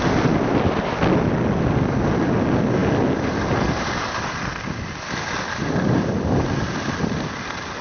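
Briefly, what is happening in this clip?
Wind buffeting the microphone of a camera carried by a moving skier, mixed with the hiss and scrape of skis sliding over snow.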